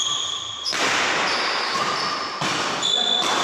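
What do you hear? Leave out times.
Badminton rally in a large hall: players' shoes squeaking sharply on the court floor several times, over a loud rushing noise.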